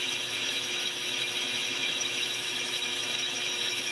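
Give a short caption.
Metal lathe running under power feed while a trepanning tool cuts into a mild steel plate, a steady high whine from the spindle and cut.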